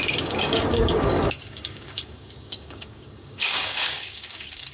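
Nigella seeds and a dried red chilli sizzling and crackling in hot oil in a kadai as the tempering spices fry. The crackling is loud at first and dies down after about a second and a half, and a louder surge of sizzling comes in about three and a half seconds in, then fades.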